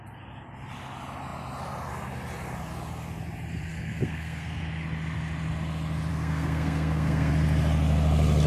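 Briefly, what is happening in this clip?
Road traffic on a highway.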